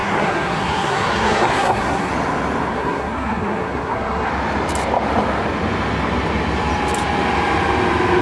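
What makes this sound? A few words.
train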